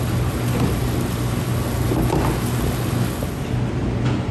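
A thin sauce simmering quietly in a stainless-steel wok over a gas burner, over a low steady hum and faint hiss. Two light knocks of kitchen utensils come through, a small one about a second in and a louder one a little after two seconds.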